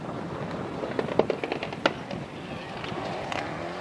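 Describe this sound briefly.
Rally car running on a loose gravel stage, heard at a distance, with a scatter of sharp cracks.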